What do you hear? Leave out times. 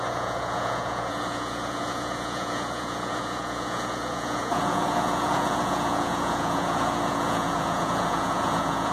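Belarus 510 tractor running a wheat thresher, a steady unbroken machine drone with a held hum.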